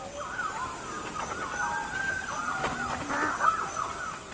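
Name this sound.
bird-of-paradise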